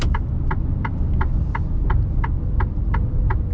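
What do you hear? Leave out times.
Inside a Mercedes Actros truck cab, the engine and tyres rumble steadily at low speed.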